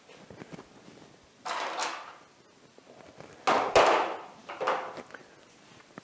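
Handling noises as a ratchet strap with a metal hook is picked up: a rustle about one and a half seconds in, then a sharp knock and clatter around three and a half seconds in, and a smaller knock a second later.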